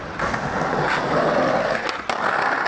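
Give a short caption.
Skateboard on concrete: a few sharp clacks of the board popping and landing.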